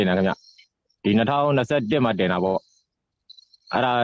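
A man speaking Burmese in two short stretches of talk, with silences of about half a second to a second between them.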